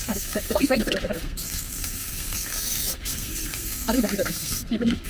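Krylon ColorMaxx metallic gold aerosol spray paint cans hissing as frames are sprayed, in a few long sprays with short breaks about one and three seconds in.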